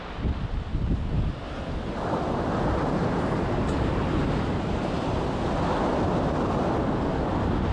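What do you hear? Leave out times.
Wind buffeting the microphone over surf breaking on the beach, a steady rushing noise heaviest at the low end.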